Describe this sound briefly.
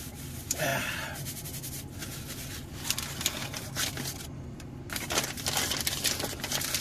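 Sandwich paper and a paper take-out bag crinkling and rustling in quick, irregular crackles as the wrapper is packed into the bag, over a steady low hum.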